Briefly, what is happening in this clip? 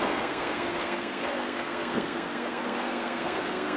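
Outboard boat engines running at speed through rough inlet water, over the rush of waves and spray, with wind on the microphone.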